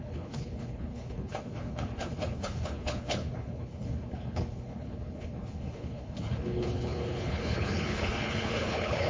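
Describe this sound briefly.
A few spoon taps and scrapes against a glass mixing bowl.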